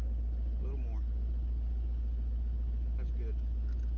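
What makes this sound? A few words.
car engine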